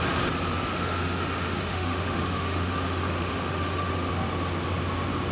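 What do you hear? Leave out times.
Explosion-proof operator scissor lift's drive unit running steadily with a low hum and a faint whine as the platform raises.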